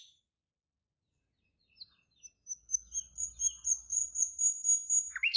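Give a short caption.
Caged small grey songbird singing in about five bouts of rapid trilling phrases, with thin high whistled notes between them and short pauses between bouts.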